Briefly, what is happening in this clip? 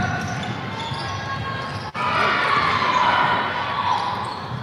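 Gym sound of a basketball game in play.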